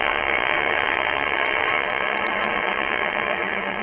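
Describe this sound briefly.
Aquário RP-70 CB radio's speaker hissing with steady AM receiver static after the other station has unkeyed.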